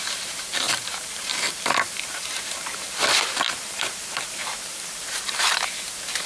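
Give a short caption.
Cord being wrapped and pulled tight to lash a wooden pole to a log: scattered short rubbing pulls and clicks.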